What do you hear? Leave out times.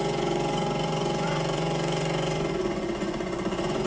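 Small ATV engines, a three-wheeler and a child's mini quad bike, running steadily, the engine note shifting a couple of times, heard through a TV speaker.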